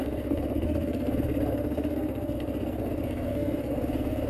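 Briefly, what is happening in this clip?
Dual-sport motorcycle engine running at low trail speed over rough, rocky ground, with the bike clattering as it jolts over rocks.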